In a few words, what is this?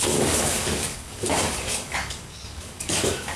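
play tunnel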